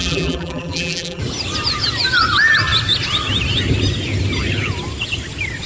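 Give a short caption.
Birds chirping and singing.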